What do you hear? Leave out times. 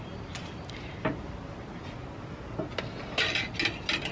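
Hand screwdriver turning a wood screw into a wooden nest box: a few faint clicks.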